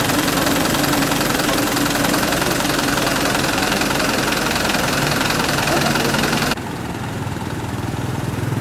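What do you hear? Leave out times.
Street noise at night: a vehicle engine running steadily, with people talking in the background. The sound changes abruptly several times, at cuts between clips.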